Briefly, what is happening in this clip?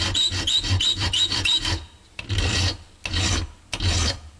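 Flat hand file rasping across the tip of a metal rod clamped in a bench vise, thinning the tip down.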